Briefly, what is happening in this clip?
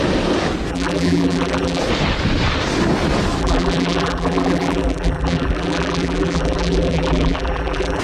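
Heavy wind buffeting on an action camera's microphone at ski-run speed, a dense rumbling roar with the hiss and scrape of snow under carving edges.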